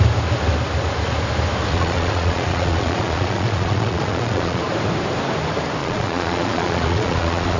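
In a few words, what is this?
stream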